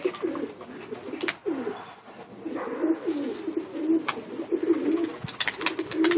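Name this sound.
pigeon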